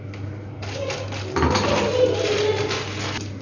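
Cashew nuts going into hot ghee in a frying pan: a clatter of nuts and sizzling that starts about half a second in, grows louder about one and a half seconds in and eases near the end.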